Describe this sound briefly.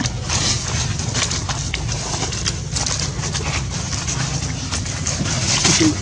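Dry fallen leaves crackling and rustling under a macaque's feet as it walks through leaf litter.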